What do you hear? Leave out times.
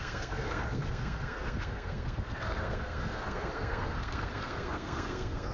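Mountain bike running fast down a dirt flow trail: a steady rush of tyres rolling over hardpacked dirt and loose gravel, mixed with wind buffeting the microphone. The loudness dips briefly a few times.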